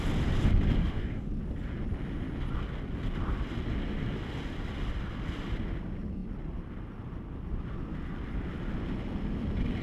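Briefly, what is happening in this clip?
Airflow buffeting the microphone of an action camera on a selfie stick during a tandem paraglider flight.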